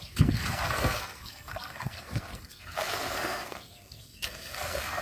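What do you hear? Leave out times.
Water splashing and trickling in irregular surges, as water is stirred and poured by hand or by wading.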